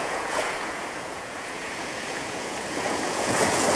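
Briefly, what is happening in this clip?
Small sea waves breaking and washing up a pebble beach.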